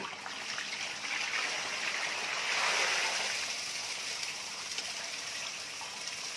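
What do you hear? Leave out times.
Water from a hose running into a plastic bucket of rice and churning it as the rice is washed. Later, water is poured out and poured into a metal pot in several separate pours with short breaks between them.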